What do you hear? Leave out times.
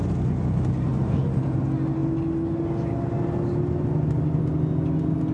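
Alexander Dennis Enviro400 double-decker bus with a Voith automatic gearbox, heard from inside: the diesel engine and gearbox pull hard and climb in pitch as the bus gathers speed.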